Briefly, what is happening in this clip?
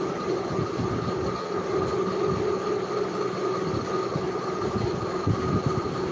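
Steady mechanical hum and noise with a few held tones and irregular low rumbling underneath.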